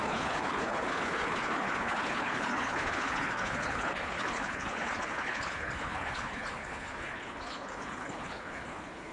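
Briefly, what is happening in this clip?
Jet aircraft engine noise.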